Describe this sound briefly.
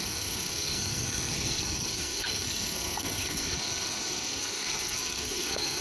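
Insects chirring steadily at a high pitch, with a faster pulsing layer above it and a few faint knocks.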